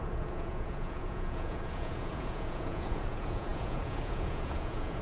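Atmospheric black metal: a dense, steady wall of distorted guitars and drums.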